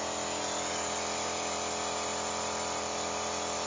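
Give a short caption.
A machine runs steadily throughout, a constant motor hum made of several steady tones.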